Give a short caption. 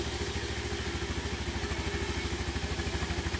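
Band sawmill running steadily while rain tree timber is fed through the blade.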